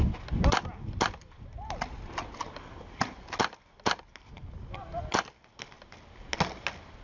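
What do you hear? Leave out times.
Airsoft guns firing single shots during a skirmish: about a dozen sharp cracks at irregular intervals, some loud and close, others fainter.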